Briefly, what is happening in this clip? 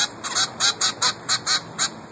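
A three-week-old zebra finch chick begging its mother for food.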